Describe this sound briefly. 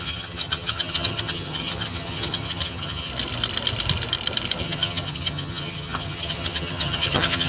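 Motorized bicycle's small engine.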